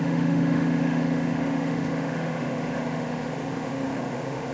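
Steady low mechanical hum made of several fixed tones over a faint hiss, easing off slightly toward the end.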